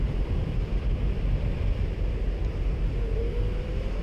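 Wind rumbling on the microphone, with the electric motor of an RC speed boat (a TFL Ariane 2 on 6S batteries) running out on the water. Its faint whine comes in about three seconds in and rises slightly in pitch.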